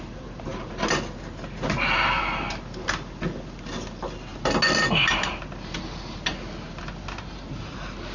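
Metal tools and motorcycle steering-head parts clinking and knocking during hands-on work on the steering stem, with a few short scraping noises in between. The loudest cluster of clinks comes about halfway through.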